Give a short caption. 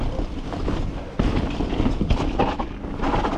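Mountain bike riding over rough, wet ground: tyre noise and the clatter of the bike.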